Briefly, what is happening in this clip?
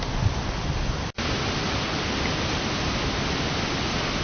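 Steady rushing hiss with no distinct events.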